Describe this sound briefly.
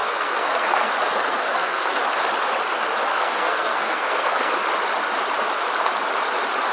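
Shallow river riffle rushing steadily over stones: an even, unbroken water noise.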